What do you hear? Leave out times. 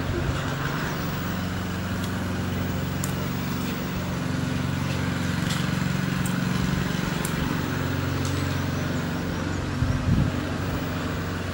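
A motor running steadily with a low hum.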